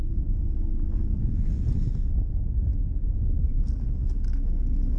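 Strong cold wind buffeting the microphone on a small fishing boat's bow, a steady low rumble, with the boat's engine running underneath it.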